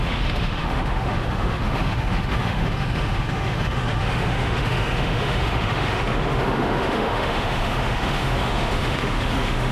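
Automatic car wash spraying water and foam over the car, heard from inside the cabin as a loud, steady rushing and drumming on the windshield and body.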